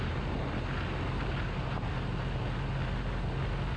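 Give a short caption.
BMW R1200GS Adventure's boxer-twin engine droning steadily while riding, with loud wind noise on the GoPro microphone.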